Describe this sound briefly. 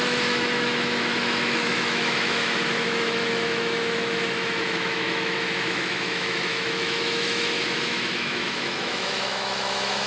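Large diesel engines of a self-propelled forage harvester and a tractor working in a field: a continuous heavy drone whose pitch drifts slowly up and down.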